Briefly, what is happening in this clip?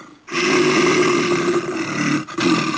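Brown bear roaring.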